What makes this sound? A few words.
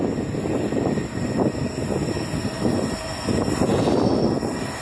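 train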